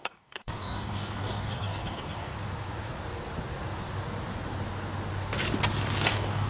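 Light clicks and scrapes of a hand hoe in dry soil, then, over a steady low hum with a brief run of high chirps, several sharp strikes of a Ho-Mi digger hoe chopping into dry soil near the end.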